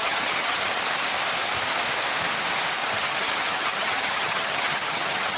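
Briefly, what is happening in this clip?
Heavy monsoon rain falling steadily on leaves and bare ground, a continuous hiss.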